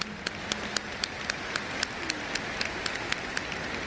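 Large audience applauding, with a few close claps standing out at a steady beat of about four a second.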